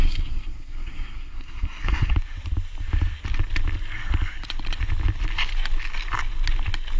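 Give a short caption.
Mountain bike riding fast down a dry, loose dirt trail: tyres crackling over dirt and stones, with the bike rattling and knocking over bumps.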